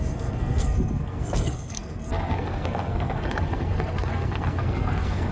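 A door shuts with a sharp clack about one and a half seconds in, and keys jangle, over the low steady rumble of vehicles.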